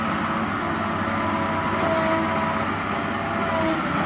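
Caterpillar 950F wheel loader's diesel engine working hard under load as the loader pushes its bucket into a dirt pile, steady and loud, with a whine coming and going over it.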